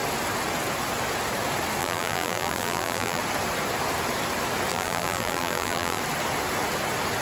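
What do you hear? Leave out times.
Heavy rain pouring steadily, a dense even hiss with no letup.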